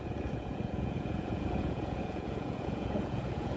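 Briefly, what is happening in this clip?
Motorbike running at low speed while ridden through slow street traffic, its engine noise mixed with the sound of passing cars.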